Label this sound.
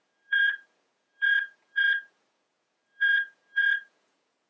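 heart monitor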